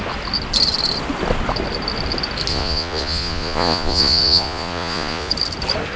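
A steady, high-pitched insect-like chirring with uneven pulses, over a low steady rumble, with a few faint knocks.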